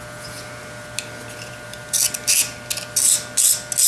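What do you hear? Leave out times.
A small knife blade scraping gunk off the thin cleaning-needle wire of a Coleman stove generator.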